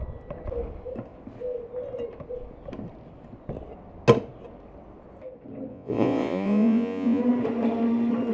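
A cow mooing: one long, loud call starting about six seconds in, dipping in pitch near the end and then carrying on. A single sharp click comes shortly before it, about four seconds in.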